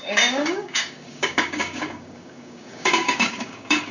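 Stainless steel pot lid clanking against a tall stockpot as it is handled and set in place, a series of metallic knocks, some ringing briefly, with a cluster of clanks about three seconds in.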